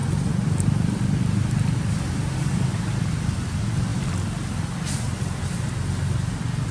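Steady low rumble of outdoor background noise, with a couple of faint brief ticks about half a second in and again past the middle.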